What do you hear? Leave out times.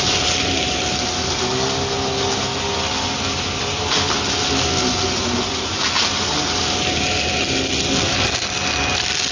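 Shark Navigator upright vacuum running with a steady motor whine while crunching up debris.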